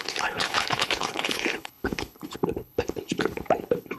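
A blue-and-white plastic packet crinkled and crackled by hand close to the microphone in quick bursts, breaking off for a moment about halfway.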